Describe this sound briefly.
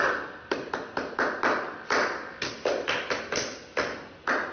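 Rhythmic hand clapping by a few people, mixed with pats of hands on thighs, played as short rhythm patterns with brief pauses between them.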